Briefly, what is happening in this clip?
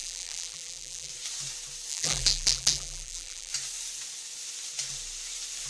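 Steel spoon stirring and scraping frying masala in a black kadhai, over a steady sizzle.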